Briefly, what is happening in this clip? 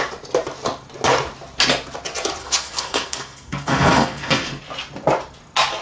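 A hockey card hobby box and its rigid lid and inner case being handled and set down on a glass counter: irregular taps, knocks and short scrapes, with a few quieter gaps.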